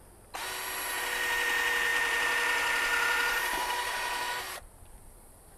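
Cordless drill running in one steady stretch of about four seconds as it works into the corner of a pallet-wood box. It starts and stops suddenly.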